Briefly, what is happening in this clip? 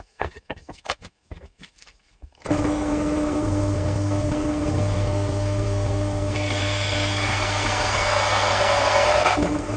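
A few light clicks and knocks of hands at the drill press chuck.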